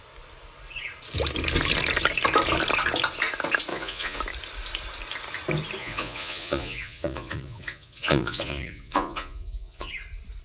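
Hot oil in a deep fryer sizzling around potato wedges. It starts as a light sizzle, then about one and a half seconds in turns into a loud, dense crackling hiss as more wedges go in. It dies down over the next several seconds to scattered pops and crackles.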